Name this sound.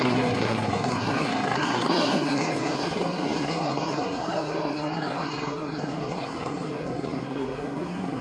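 diesel truck engine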